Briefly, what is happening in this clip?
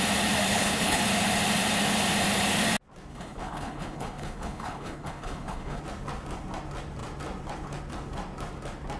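Industrial dough mixers running.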